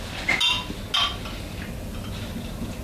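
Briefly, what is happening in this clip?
A stainless-steel jigger and a glass tequila bottle clinking and knocking as they are handled, with a faint trickle of tequila being poured into the jigger. Several sharp clinks.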